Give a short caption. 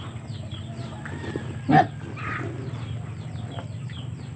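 Backyard chickens clucking, over a steady run of short, high, falling cheeping chirps.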